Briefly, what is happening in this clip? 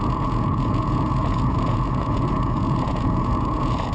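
Steady wind rushing over the microphone of a handlebar-mounted action camera on a moving road bike, mixed with tyre and road noise.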